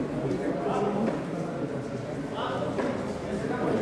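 Indistinct chatter of several people, echoing in a large sports hall, with one short knock about three seconds in.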